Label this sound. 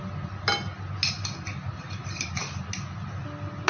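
kitchenware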